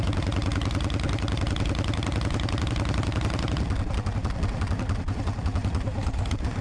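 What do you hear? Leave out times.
Harley-Davidson V-twin exhaust heard from the rider's seat while under way: a loud, steady stream of exhaust beats.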